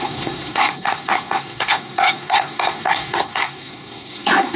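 Plastic slotted spoon scraping diced onion off a plastic cutting board into a pan of toasting long-grain rice and stirring it in: quick scraping strokes, about four a second, that die away a little past halfway, with two more near the end.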